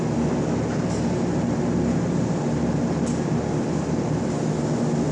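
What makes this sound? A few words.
welding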